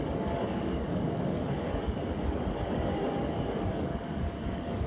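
Bernese Oberland Railway electric train rolling slowly into its terminus platform, a steady rumble of wheels and running gear, easing slightly near the end.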